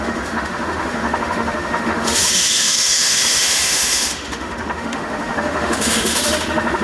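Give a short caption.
Steam-driven shingle mill running.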